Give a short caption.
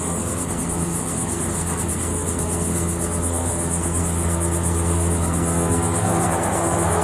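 Steady high-pitched insect chirring.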